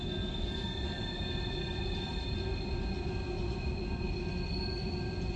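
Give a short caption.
Empty CSX coal train's cars rolling past, the steel wheels rubbing and squealing against the rails in several steady high tones over a continuous low rumble.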